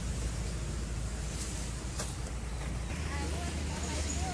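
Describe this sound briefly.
Steady low rumble of distant road traffic.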